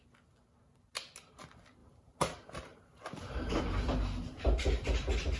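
A cordless hedge trimmer's trigger clicked a few times, about a second apart, with no motor starting: the battery is dead. In the second half a rough, low rumbling noise comes in and runs on.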